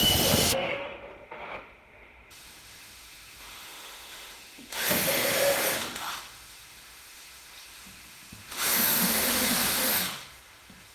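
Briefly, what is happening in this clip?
DeWalt 20V XR cordless hammer drill, set to plain drilling rather than hammer mode, boring holes into pine boards in three bursts.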